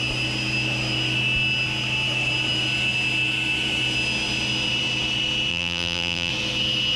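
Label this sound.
table saw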